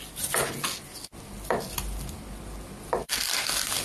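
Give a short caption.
Kitchen knife cutting food on a plastic cutting board.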